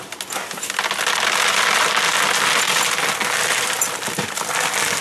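Pebbly growing medium pouring out of a tipped plastic hydroponic bucket into a plastic tub: a few scattered clicks, then a dense rattling patter that starts about a second in and eases off near the end.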